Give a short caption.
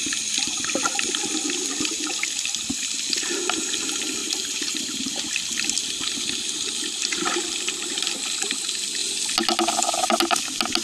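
Underwater sound picked up by a camera held below the surface: a steady muffled wash of moving water with scattered faint clicks.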